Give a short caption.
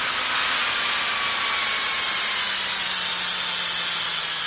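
Medium-size power drill whining as its motor speeds up slowly.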